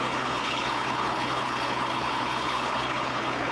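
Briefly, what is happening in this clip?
Diesel engine of a compact tracked loader running steadily.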